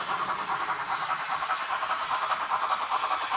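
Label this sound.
model train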